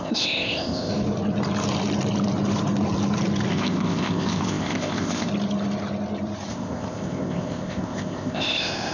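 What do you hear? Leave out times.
Twin-tub washing machine running with a steady motor hum, with water splashing now and then and a few light knocks.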